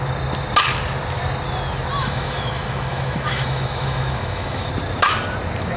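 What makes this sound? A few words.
softball bat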